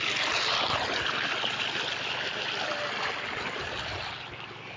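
Steady rush of flowing water from a solar-powered irrigation pump, easing slightly near the end.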